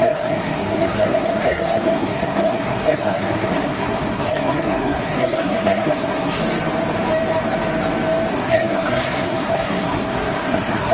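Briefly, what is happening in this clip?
WNFS-40B stainless-steel spice grinder running at full speed while grinding star anise, a loud, steady whine over a rough grinding noise.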